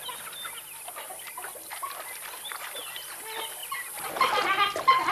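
African wild dogs giving high twittering calls at play: faint and scattered at first, then louder and busier from about four seconds in.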